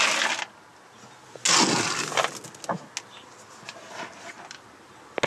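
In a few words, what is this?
rooster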